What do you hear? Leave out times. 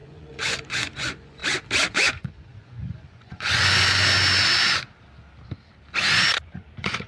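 Power drill driving screws into wooden boards in short trigger bursts.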